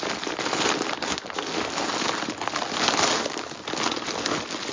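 Paper and plastic parcel packaging crinkling and rustling as it is handled and unwrapped by hand, with many small crackles throughout.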